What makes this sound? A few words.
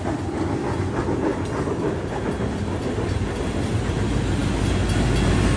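steam train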